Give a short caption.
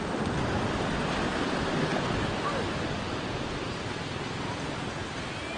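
A steady rushing noise with no rhythm or clear pitch.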